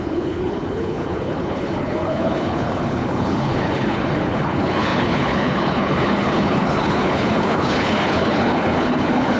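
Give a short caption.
DUEWAG U2-series Stadtbahn train pulling out of an underground station: the traction-motor whine rises steadily in pitch as it accelerates and the running noise grows louder.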